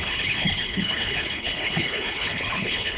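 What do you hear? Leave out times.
Factory machinery running with a steady, high-pitched squealing whine over a low rumble.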